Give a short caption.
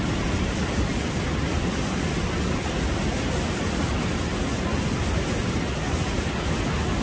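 Banias Waterfall in heavy flow after winter rains: a loud, steady rush of falling water, deepest at the low end.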